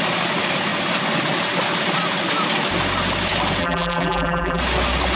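Water gushing out of a fish-stocking truck's discharge pipe and splashing into a pond, a steady rushing noise. A low steady hum comes in about two and a half seconds in.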